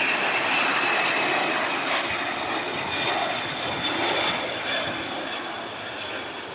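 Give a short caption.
Jet airliner engines.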